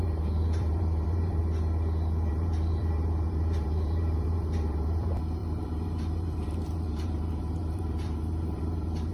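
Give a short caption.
A steady low hum, the kind a running appliance or electrical mains gives.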